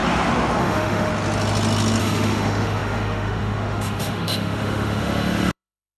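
Road traffic passing: a steady engine drone over a wash of tyre and road noise, cutting in suddenly and cutting off suddenly.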